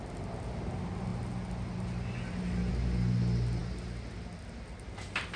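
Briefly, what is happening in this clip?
Stick (arc) welding a steel patch on a fuel tank, the arc running with a steady hiss.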